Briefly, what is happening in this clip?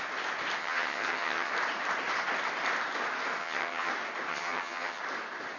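Audience applauding.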